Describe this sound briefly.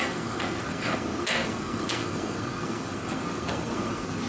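Light, irregular metal clicks and ticks of a steel Allen key seating in and turning the socket cap screws of a flying-lead clamp as they are retightened.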